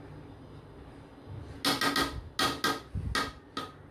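A serving spoon clinking and scraping against the metal pot of dum biryani as the rice is turned. There is one clink at the start, then a quick run of about six clinks in the second half.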